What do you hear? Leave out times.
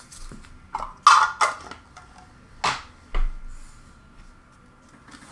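A trading-card box being opened by hand: tearing and rustling of its cardboard and wrapping, with sharp clicks and knocks as the cased cards inside are handled.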